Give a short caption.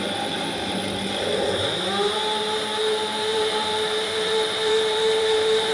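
STIHL two-stroke chainsaw running at a low, steady speed.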